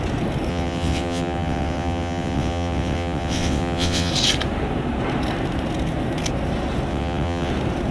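Scissors snipping through a stack of printed paper pages in a few separate cuts, with a louder run of snips about halfway through, over a steady low background noise.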